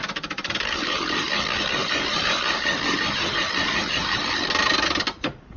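Roof winder mechanism of a Jayco Swift camper trailer being hand-cranked to lift the roof, giving a fast, even ratcheting clatter that stops abruptly about five and a half seconds in.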